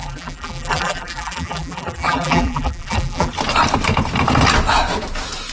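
Irregular clicks and knocks of a brake master cylinder and its metal brake lines being handled and shifted by hand, with a denser run of rattling knocks about three and a half to four and a half seconds in.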